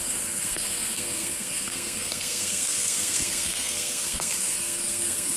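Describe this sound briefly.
Black-eyed bean vadas deep-frying in hot oil: a steady sizzle with a few sharp crackles now and then.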